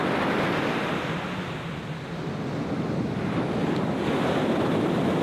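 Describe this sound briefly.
Ocean surf breaking on a beach.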